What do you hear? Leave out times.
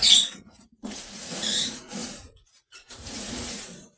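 Green date palm fronds rustling and scraping in irregular bursts as they are handled and pushed into place as nesting material, with a few high chirps from African lovebirds.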